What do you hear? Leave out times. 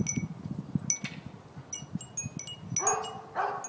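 Wind chime of metal tubes, seashell crescent moons and a glass ball tinkling in the breeze.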